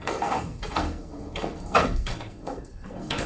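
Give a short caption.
Showdown rally: the rattle ball is knocked by wooden bats and clacks against the wooden side walls of the table.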